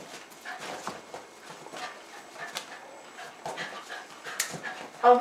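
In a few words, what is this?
dog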